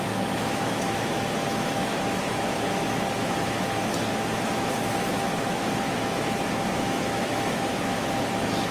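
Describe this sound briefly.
Steady, even hiss with a faint constant hum, and a few faint clicks.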